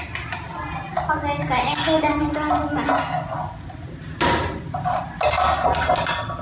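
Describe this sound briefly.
Metal spatula scraping and clanking against a stainless steel frying pan as a fried egg is turned and lifted out.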